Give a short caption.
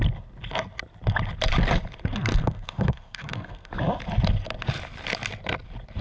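Speargun shot underwater, heard through the camera housing: a short rattle.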